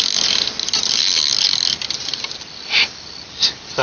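Fishing reel being cranked with a soft ratcheting whirr, in two short spells, then a couple of single clicks.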